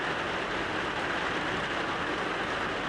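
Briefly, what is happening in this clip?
Steady rain falling, an even hiss that neither builds nor eases.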